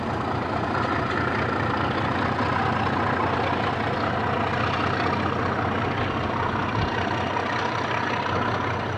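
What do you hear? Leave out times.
Class 37 diesel-electric locomotive's English Electric V12 engine working as it hauls a train away along the line, with a thin high whistle that rises slowly in pitch.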